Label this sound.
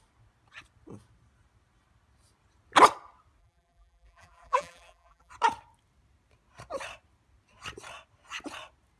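dog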